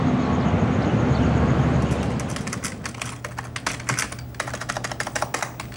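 Typing on a computer keyboard: a quick, irregular run of key clicks that starts about two and a half seconds in, after a steady background hiss.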